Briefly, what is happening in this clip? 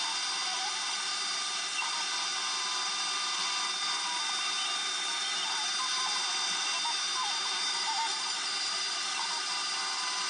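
A CNC router spindle is milling a knife handle scale, giving a steady high whine with the noise of the cut.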